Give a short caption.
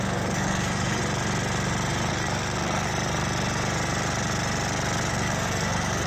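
Simplicity Regent riding mower's newly swapped-in engine running steadily as the tractor drives across the lawn, with no mower deck fitted.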